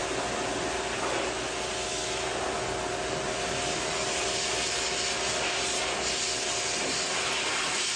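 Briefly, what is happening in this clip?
Corded electric pet clippers running with a steady buzz as they shave through a cat's long fur.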